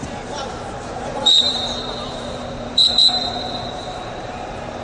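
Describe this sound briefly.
Referee's whistle blowing over steady hall chatter.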